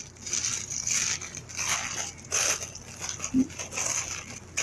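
Plastic toy wrapping crinkling and tearing by hand in short, irregular bursts as a packet is pulled open.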